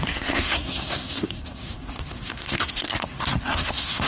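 Clear plastic binder sleeve crinkling and paper rustling as documents are handled inside it, a run of small irregular crackles that thins out midway and picks up again near the end.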